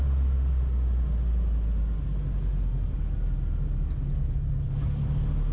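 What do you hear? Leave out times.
The rear-mounted Triumph Herald 1147 cc four-cylinder engine of a 1962 Amphicar 770, heard from inside the cabin while the car is driving, running with a steady low drone.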